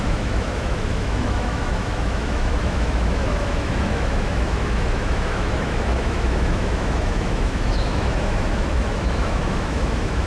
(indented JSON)
{
  "title": "Atocha station in Madrid Spain",
  "date": "2008-10-29 00:04:00",
  "description": "Atocha train station, the site of the bombings in 2004 in Madrid Spain",
  "latitude": "40.41",
  "longitude": "-3.69",
  "altitude": "633",
  "timezone": "Europe/Berlin"
}